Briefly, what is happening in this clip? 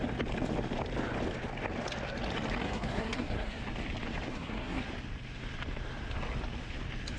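Mountain bike rolling fast down a rocky trail: wind rushing over the microphone, with tyres crunching on rock and gravel and the bike rattling, and a few sharp knocks from rock hits.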